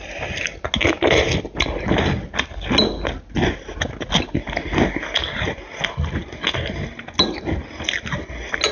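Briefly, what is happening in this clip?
A person chewing crunchy breakfast cereal close to the microphone: a run of irregular crunches and mouth noises, with a few louder bites.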